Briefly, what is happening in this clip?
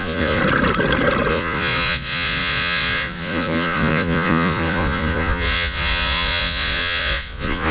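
Scuba regulator breathing heard underwater.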